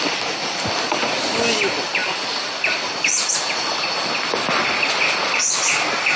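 Tropical forest ambience: short high chirps repeat on and off over a steady hiss, with a few scattered sharp clicks.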